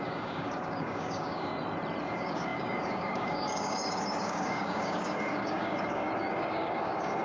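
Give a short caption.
Airbus A320-232's IAE V2500 turbofan engines at takeoff thrust during the takeoff roll: a distant, steady jet rumble with a thin whine, growing gradually louder as the aircraft approaches. Many short high chirps run above it.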